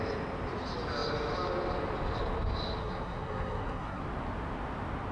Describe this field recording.
Slightly outside Newcastle Central Station. Newcastle upon Tyne. Trains arrival and speakers call.